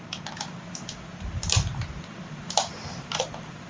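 Cardboard box and moulded plastic packaging handled as a bulb-shaped security camera is lifted out: a scatter of short clicks and rustles, the three loudest in the second half.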